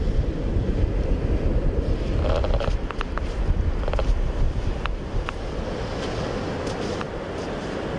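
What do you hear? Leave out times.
Wind buffeting the microphone.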